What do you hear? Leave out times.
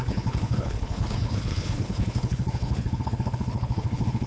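Royal Enfield Classic 350 single-cylinder motorcycle engine running steadily under way, its exhaust beats pulsing evenly.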